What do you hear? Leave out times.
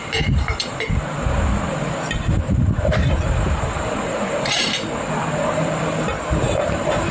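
A plastic rice paddle scooping cooked rice onto a plate.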